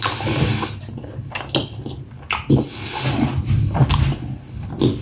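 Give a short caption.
A person chewing a mouthful of bread close to the microphone, with wet mouth sounds coming in irregular bursts.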